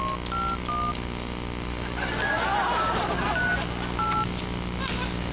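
Touch-tone dialing on a corded push-button phone handset: a series of short two-tone beeps, one per key press. A brief, louder jumbled sound comes about halfway through.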